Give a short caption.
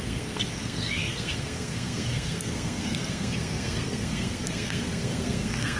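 Outdoor pond-side ambience: a steady low rumble, with faint scattered bird chirps and short rising whistles.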